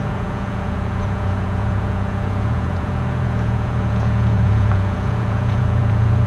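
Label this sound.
engine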